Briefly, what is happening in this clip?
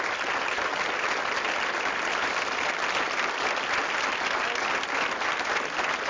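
Large audience applauding, many hands clapping in a loud, steady mass at the close of a talk.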